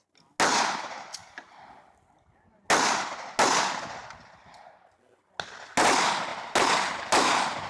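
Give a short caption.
Handgun shots fired on a range, each with an echoing tail.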